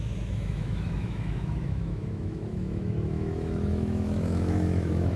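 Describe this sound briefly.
Diesel truck engine running steadily.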